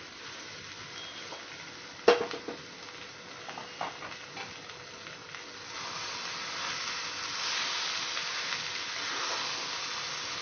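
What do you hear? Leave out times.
Fenugreek leaves and fried potatoes sizzling in a pan as they are stirred with a wooden spatula.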